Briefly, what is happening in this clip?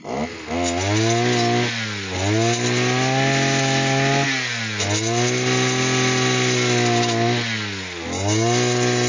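Petrol brushcutter cutting weeds and grass, its engine revving up and dropping back over and over as the throttle is squeezed and released.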